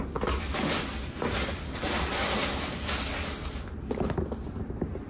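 Tissue paper in a cardboard shoebox rustling as a sneaker is set down and the other is lifted out, with a few light knocks of the shoe and box near the start and again near the end.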